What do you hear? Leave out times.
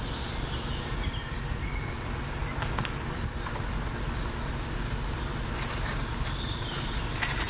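Steady low rumble of a car driving slowly.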